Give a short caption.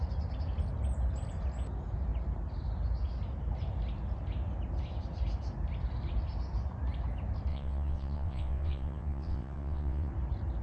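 Many small birds chirping and calling from the trees, short scattered notes throughout, over a steady low rumble.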